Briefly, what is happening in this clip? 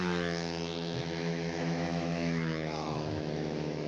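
Engines of automatic racing scooters from the 130 cc matic class running hard: a steady high engine note.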